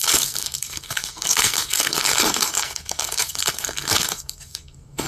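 Foil wrapper of a Pokémon booster pack crinkling and tearing as it is ripped open by hand. The crackling dies down about four seconds in.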